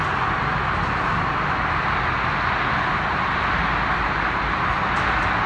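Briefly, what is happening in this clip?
Two ice resurfacing machines running on the rink, heard from high in the stands as a steady hiss and low rumble, blended with the arena's own machinery hum.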